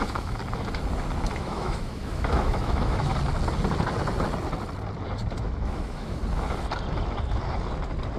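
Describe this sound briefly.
Commencal Supreme DH29 downhill mountain bike ridden fast down a dirt flow trail: tyres rolling and the bike rattling and knocking over bumps, with a continuous low rumble. The loudness rises and falls with the terrain all the way through.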